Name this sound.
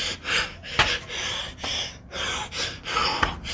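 breathing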